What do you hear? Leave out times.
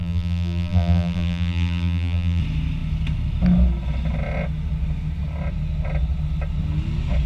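Jeep engine running steadily at low speed, heard up close from the hood, with a low, even drone.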